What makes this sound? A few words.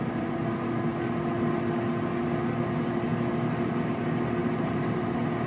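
air fryer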